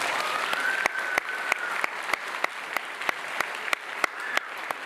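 Audience applauding steadily, with one nearby clapper heard sharply about three times a second above the rest. A held high note, a cheer or whistle from the crowd, rises slightly in the first two seconds.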